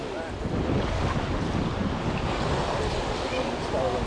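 Small waves washing onto a sandy beach, with wind buffeting the microphone, a steady rushing noise that picks up slightly about a second in. Faint voices of people nearby.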